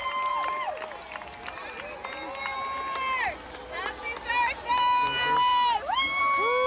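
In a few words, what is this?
fireworks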